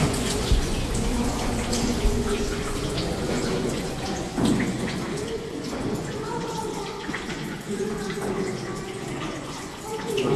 Zlatý kůň, Koněprusy, Česká republika - inside the caves of Koněprusy
sounddocumentary from the tour inside the Caves
Střední Čechy, Česko, European Union, 19 June